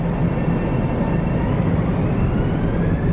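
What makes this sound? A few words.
electric train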